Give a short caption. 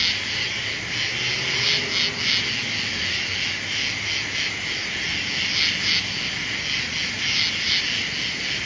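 Crickets chirping.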